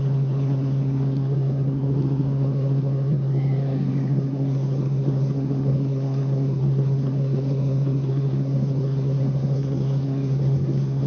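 Helicopter cabin noise in flight: a steady, loud engine-and-rotor drone dominated by a constant low hum.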